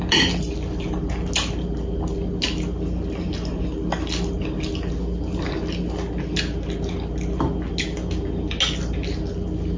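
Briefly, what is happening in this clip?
Close-up eating sounds: chewing of pasta and garlic bread, with scattered sharp clicks of a fork against a plate.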